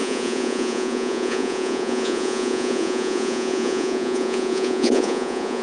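A steady electrical hum made of two low, even tones, with one sharp knock about five seconds in.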